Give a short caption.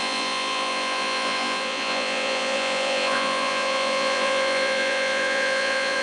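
Table-mounted router running at speed, its bearing-guided bit cutting along the edges of a wooden block: a steady high motor whine over rough cutting noise that shifts as the wood is fed.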